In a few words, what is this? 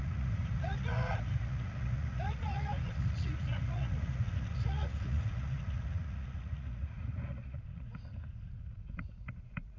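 wind noise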